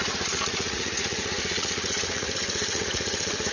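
Small gas engine powering a gold prospecting trommel, running steadily with a fast, even pulse.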